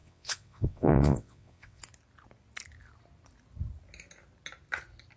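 A person chewing crunchy food with an earphone microphone held right at the mouth: scattered crisp crunches and clicks, the loudest about a second in.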